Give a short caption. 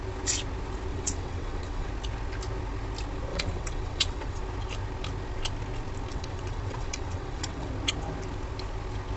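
Eating by hand from a steel plate: irregular light clicks and ticks as fingers work rice against the metal and the food is chewed, over a steady low hum.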